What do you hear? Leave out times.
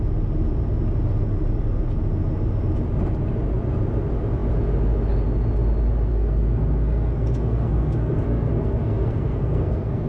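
Bombardier Challenger 350 on its takeoff roll, heard from the cockpit: a loud, steady rumble of the two Honeywell HTF7350 turbofans and the wheels on the runway.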